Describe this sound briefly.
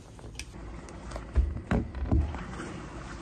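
Scattered light thuds and clicks at a desk with a computer keyboard.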